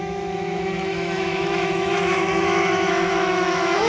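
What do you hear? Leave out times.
Quadcopter drone's propellers whining with a steady pitch and growing louder as the drone comes in close.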